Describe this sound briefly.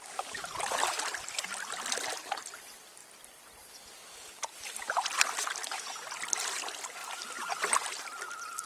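Kayak paddle strokes: the blades dipping and splashing, with water dripping off them in a steady rhythm.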